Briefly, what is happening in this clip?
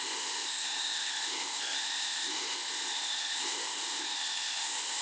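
DeWalt cordless drill with a mixing paddle churning self-leveling floor compound in a plastic bucket, a heavy load for a drill not made for mixing.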